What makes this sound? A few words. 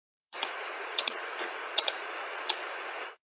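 computer mouse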